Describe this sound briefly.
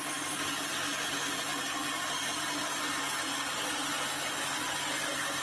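Band sawmill blade cutting lengthwise through a hard acacia log: a continuous hissing, rasping cut over a steady hum.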